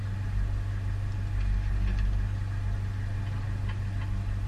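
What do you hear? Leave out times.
Military vehicle's engine idling, a steady low hum.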